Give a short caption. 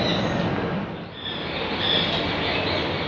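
Steady outdoor background noise with birds chirping now and then in short high calls.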